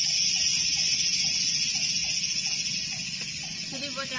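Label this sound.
insects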